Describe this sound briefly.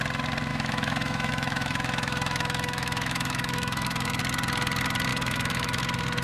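Single-cylinder diesel engine of a two-wheel walking tractor running steadily under load as it hauls a trailer of rice sacks through deep mud.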